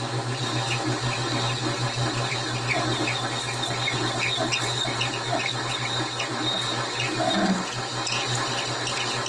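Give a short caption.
Metal lathe drilling a large hole in spinning aluminium bar stock with a big twist drill fed from the tailstock: a steady motor hum under continuous cutting noise, with many short high chirps as long spiral chips curl off the drill.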